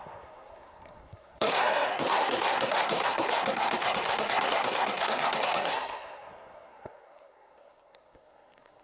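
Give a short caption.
Glock pistol firing.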